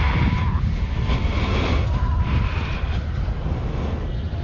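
Wind buffeting the body camera's microphone: a steady, uneven low rumble.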